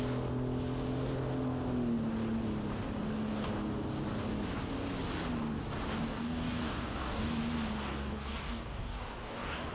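Sea-Doo Fish Pro personal watercraft's engine running at low speed, a steady hum whose pitch dips and rises a few times in the second half as the throttle is worked, over a wash of wind and water.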